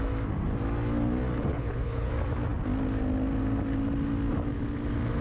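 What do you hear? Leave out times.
Dirt bike engine running under way, its pitch rising and falling repeatedly as the rider opens and closes the throttle and shifts gears, over a steady rush of wind on the helmet-mounted camera.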